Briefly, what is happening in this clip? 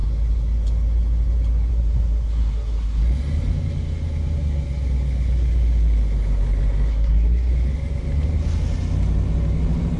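The 1968 Camaro SS's rebuilt 327 small-block V8, breathing through full-length headers and dual exhaust, heard from inside the cabin while the car is driven: a low steady drone for most of the stretch.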